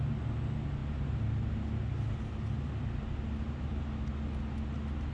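Steady low mechanical hum with a constant pitch and an even hiss above it, the running of a motor-driven machine in the background.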